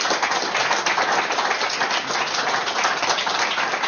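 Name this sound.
applause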